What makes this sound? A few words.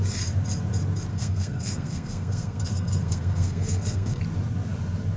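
paintbrush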